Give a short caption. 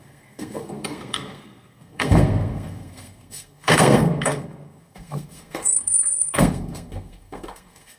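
Elevator doors being shut with several loud thunks and two brief high squeaks.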